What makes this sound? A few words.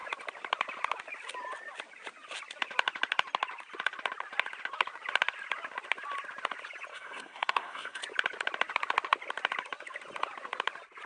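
knife chopping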